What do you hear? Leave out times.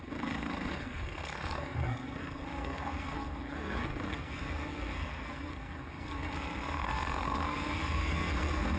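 Dirt bike engine heard from the rider's helmet, its pitch rising and falling as the throttle is worked over a rough dirt trail.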